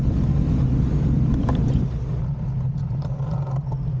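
Road bike rolling across pavement with wind rumbling on the microphone, over a steady low engine hum. The rumble eases about two seconds in, leaving a few light clicks.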